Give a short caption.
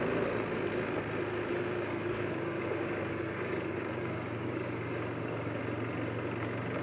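Quad bike (ATV) engine running steadily while riding along a dirt trail.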